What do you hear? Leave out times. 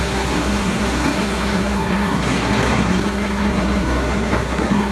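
Small gas engine running steadily as it drives a pitman-arm log splitter, with a few sharp cracks and splintering as firewood logs split.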